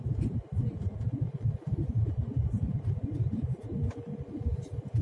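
Airliner cabin noise on the approach: a low, uneven rumble of engines and airflow.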